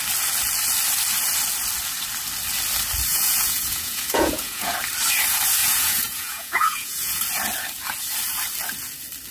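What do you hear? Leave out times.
Koi fish sizzling in mustard oil in an aluminium karahi, stirred with a metal spatula.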